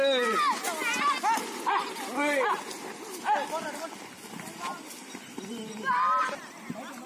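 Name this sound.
shouting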